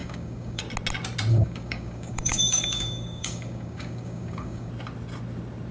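Hand tools and steel bolts clicking and clinking against the ATV bumper's metal brackets as the bumper bolts are started, with a few sharp clicks about half a second in. About two seconds in comes a louder double clink that rings briefly like a small bell.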